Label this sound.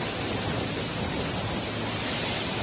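storm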